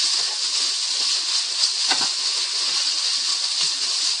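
Udon noodles and vegetables sizzling steadily in an oiled wok as a wooden spatula stirs and tosses them, with a couple of spatula knocks against the pan about one and a half seconds in.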